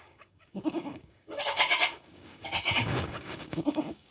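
Nigerian Dwarf goats bleating around newborn kids: about three calls in a row, starting about a second in.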